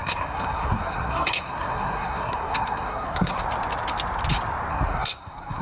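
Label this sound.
wood fire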